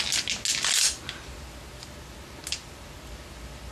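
Clear plastic packaging crinkling as it is handled, a cluster of quick crackles in the first second, then quiet apart from one faint click near the three-second mark.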